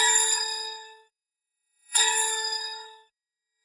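Two bell-like chime strikes about two seconds apart, each ringing out and fading within about a second.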